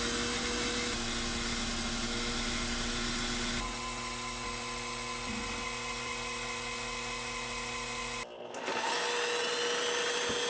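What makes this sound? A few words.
milling machine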